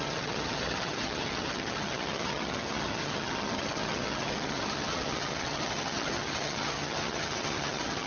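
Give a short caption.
SpaceX Starship SN10's Raptor rocket engines firing during the landing burn.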